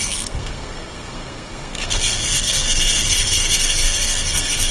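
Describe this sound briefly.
Fly reel's click-and-pawl drag buzzing as a hooked carp pulls line off the spool.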